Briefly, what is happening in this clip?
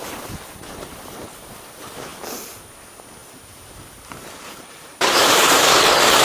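Skis side-slipping down hard, crusty snow on a steep slope.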